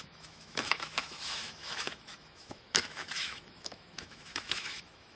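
Photographs and papers being handled and slid out of a plastic document wallet: intermittent rustling and crinkling with a few light taps and clicks.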